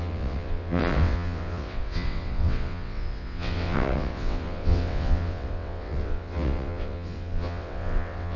Stvanice Skatepark has a history dating to 1993, since that time it has became recognised not only in the Czech Republic In the world as well. This park is namely very modern and hosts prestigious competitions such as the Mystic Sk8 Cup.